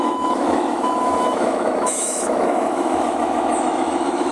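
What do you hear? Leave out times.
Radio-controlled model Fuso dump truck running with a steady engine drone.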